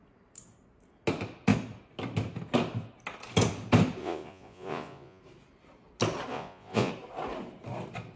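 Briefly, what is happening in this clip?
Hand cutters snipping and prying spot-welded nickel strip off 18650 lithium-ion cells, with irregular clicks, snaps and knocks of metal and cells being handled on a table. The sounds come in scattered clusters with short quiet gaps between them.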